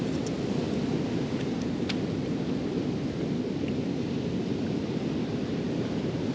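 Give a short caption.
Steady low rumble of surf and wind, even in level throughout.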